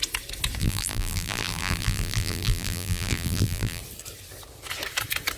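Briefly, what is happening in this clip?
Wet magic sponge (melamine foam) scrubbing a uPVC door panel in rapid rubbing strokes with short pauses, lifting black scuff marks.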